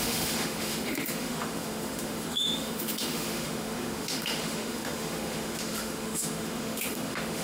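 Close-up eating sounds: soft, wet chewing and lip smacks with scattered small clicks as tender pork chop meat is gnawed off the bone by hand, over a low steady hum.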